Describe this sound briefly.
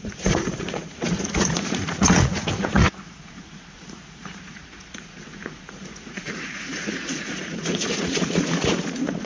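Bakcou Grizzly electric scooter ridden over rough trail.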